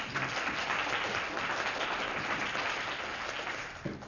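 Audience applauding, easing off near the end.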